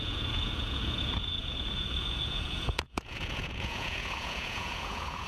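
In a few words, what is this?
aircraft cabin noise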